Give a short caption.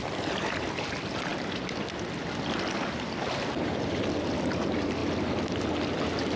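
Steady wind and water noise over the microphone.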